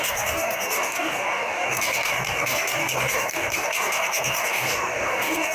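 A whole nutmeg rasped on a small metal hand grater in quick, even strokes, about four or five a second. The strokes get louder from about one and a half seconds in and ease off again near the end.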